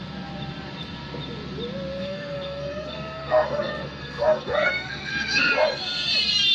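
Cats yowling in a standoff, played through a television's speaker: a long low wail starting about two seconds in, then a rising-and-falling caterwaul that grows loudest near the end.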